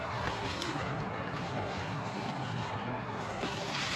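Steady low outdoor background hiss with a few faint ticks and rustles from hands handling freshly pulled radish plants.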